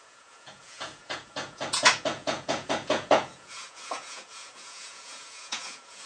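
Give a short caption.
Metal utensils worked against a cooking pot on the stove: several bursts of quick, rhythmic scraping and clinking strokes.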